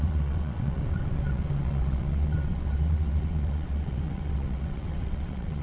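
Car running, heard from inside the cabin: a steady low rumble of engine and road noise.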